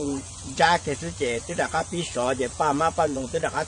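A man speaking in a run of short phrases, with a faint steady high hiss behind the voice.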